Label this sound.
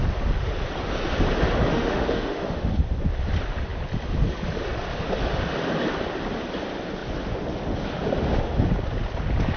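sea waves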